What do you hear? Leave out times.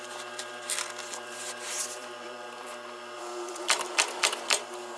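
Industrial sewing machine stitching in several short runs with pauses between, its needle and feed clattering rapidly over a steady motor hum.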